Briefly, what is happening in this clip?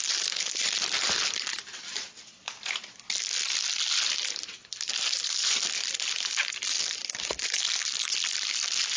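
Foil wrappers of 2022 Bowman Draft Jumbo trading-card packs crinkling and tearing as pack after pack is opened by hand.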